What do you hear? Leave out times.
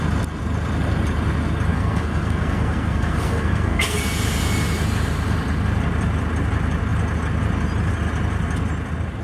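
Heavy diesel engine of a Peterbilt semi tractor running steadily at idle.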